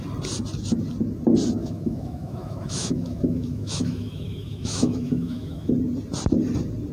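Marker pen writing on a whiteboard: a run of short, separate strokes, with one sharp tick about six and a half seconds in.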